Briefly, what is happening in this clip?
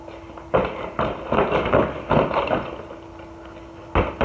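Boxing gloves punching a hanging heavy bag.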